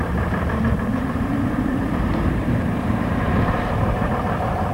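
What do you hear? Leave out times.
Engines of vintage double-decker buses running, idling and pulling away, the pitch rising and falling gently as they move off and manoeuvre.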